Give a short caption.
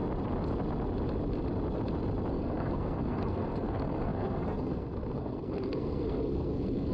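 Suzuki Burgman Street EX 125 cc single-cylinder scooter engine running under way, with wind rushing over the microphone.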